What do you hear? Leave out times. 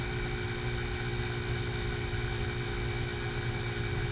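AJS Tempest Scrambler 125's single-cylinder four-stroke engine running steadily at cruising speed, a constant drone over road and wind rumble.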